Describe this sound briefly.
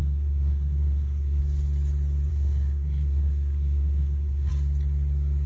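Jeep Wrangler driving a dirt trail, its engine and drivetrain making a steady low drone, heard from inside the cabin.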